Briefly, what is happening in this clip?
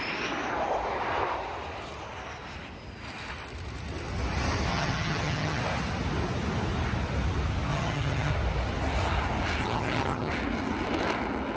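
EA-18G Growler jets, each with twin GE F414 turbofans, flying touch-and-go landings.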